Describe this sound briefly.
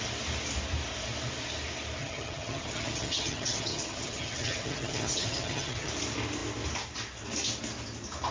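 Shower spray running steadily.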